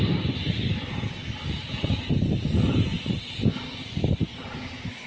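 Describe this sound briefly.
Irregular low rumble with a steady hiss over it, typical of wind buffeting a phone's microphone outdoors.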